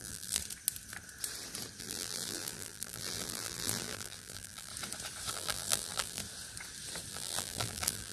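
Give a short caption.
Wood campfire burning, crackling with many irregular sharp pops.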